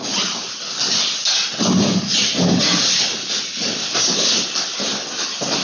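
Room noise of people moving in a lecture hall: shuffling, scattered footsteps and knocks, with the loudest stir about one and a half to two and a half seconds in.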